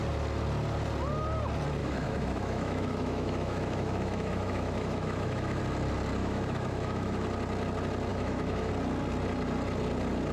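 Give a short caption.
Honda-clone 212cc single-cylinder engine driving a mini tunnel-hull boat's surface drive, running steadily under load against a fast river current, with water rushing along the hull.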